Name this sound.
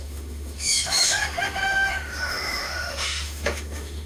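rooster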